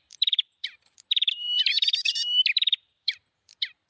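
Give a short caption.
Lure recording of prenjak (small Indonesian warblers) calling busily: quick runs of sharp, high chirping phrases repeated over and over with short gaps.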